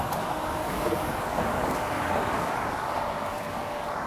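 Steady traffic noise from a busy multi-lane road, cars and trucks passing, with a low rumble of wind on the microphone.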